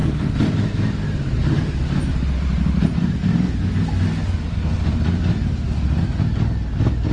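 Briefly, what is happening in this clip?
Polaris Scrambler XP 1000 ATV's twin-cylinder engine through an RJWC aftermarket exhaust, running and revving as the quad is ridden.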